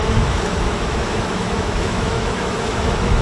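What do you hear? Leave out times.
Honeybees buzzing around an open hive.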